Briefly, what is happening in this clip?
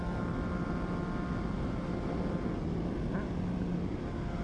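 Triumph Street Triple 765 RS inline-three motorcycle engine with a Yoshimura exhaust.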